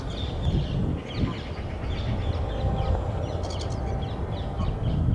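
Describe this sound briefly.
Birds chattering in many short, quick chirps and squawks, over a steady low rumble of outdoor background noise.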